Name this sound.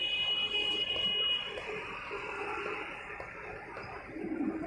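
tone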